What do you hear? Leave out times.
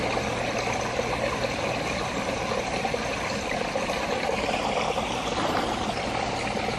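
Small woodland stream running and trickling steadily.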